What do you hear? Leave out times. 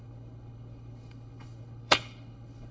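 Hockey trading cards being handled on a metal card tin.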